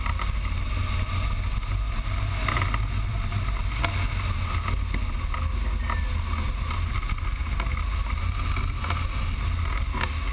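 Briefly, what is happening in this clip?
Airflow buffeting the microphone of a camera mounted on a hang glider in flight: a steady, heavy low rumble of wind with occasional small clicks.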